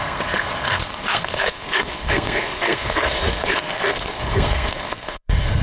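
A run of irregular light clicks and knocks with no steady rhythm, cutting to silence for a moment near the end.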